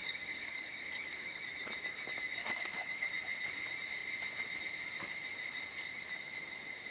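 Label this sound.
cicada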